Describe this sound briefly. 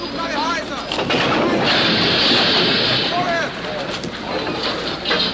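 Rail yard train sounds: scattered clanks and rumble.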